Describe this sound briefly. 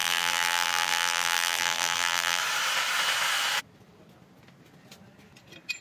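Handheld rotary power tool running in a valve port of a diesel cylinder head, working the rusted valve seat.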